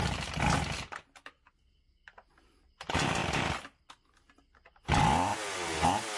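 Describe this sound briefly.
Small two-stroke chainsaw pull-started: three pulls of the starter cord that don't catch.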